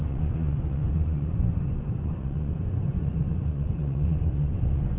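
Steady low rumble of road and engine noise heard inside the cabin of a moving car.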